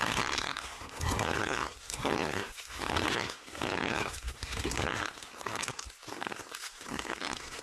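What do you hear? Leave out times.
Hands crushing and crumbling pieces of dry, crisp soap: a dense run of crunching and crackling.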